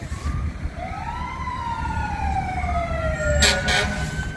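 Emergency vehicle sirens from a passing procession of police and fire vehicles, heard faintly. Several overlapping wails slowly rise and fall in pitch over a low rumble.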